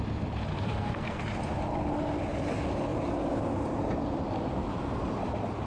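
Schwinn Copeland hybrid bike's gravel tyres rolling over a gravel path, with wind on the microphone, making a steady noise.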